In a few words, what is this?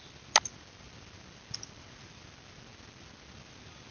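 computer mouse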